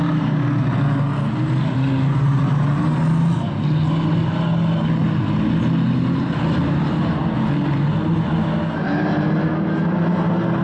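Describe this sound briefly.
Engines of several pre-1980 banger racing cars running and revving together on the track, their pitch rising and falling as the drivers accelerate and back off.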